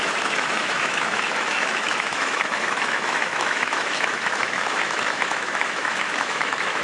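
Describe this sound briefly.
Crowd applauding.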